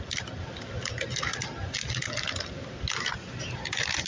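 Clear plastic bag of a toy package crinkling and clicking as it is handled at a wire peg display, irregular small crackles in short clusters.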